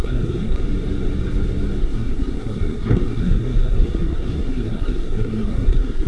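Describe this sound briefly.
Steady low rumble of the Sunrise Express, a 285-series electric sleeper train, heard from inside the carriage as it moves through a station.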